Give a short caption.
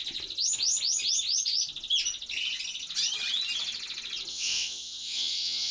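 Caged canaries singing: long, rapid trills run on throughout.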